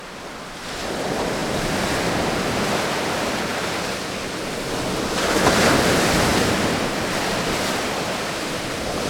Soundscapes > Nature
250815 151347 PH Strong waves at Masasa beach
Strong waves at Masasa Beach. I made this recording during a windy and wavy day, on a beautiful sand beach called Masasa beach, located in the south of Tingloy island, in Batangas province, Philippines. Hopefully, I found a nice place sheltered from the wind, ideal to record theses strong and big waves ! Recorded in August 2025 with a Zoom H5studio (built-in XY microphones). Fade in/out applied in Audacity.
field-recording, splashing, Philippines, ambience, water, waves, tingloy, strong, atmosphere, splash, coast, surf, sand, soundscape, seaside, sea, big, ocean, crashing, beach, shore, island, surfing